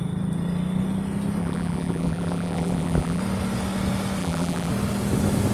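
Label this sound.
vehicle engine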